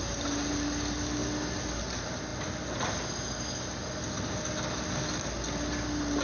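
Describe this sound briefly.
Liebherr 924 crawler excavator running, its engine and hydraulics giving a steady hum whose pitch steps up and down as the demolition grab works. A few sharp knocks and cracks of concrete and block breaking and falling stand out over it.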